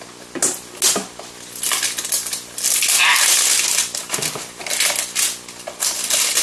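Small cardboard blind box being handled and opened by hand: scattered clicks and scrapes, with a longer tearing, crinkling rustle about three seconds in.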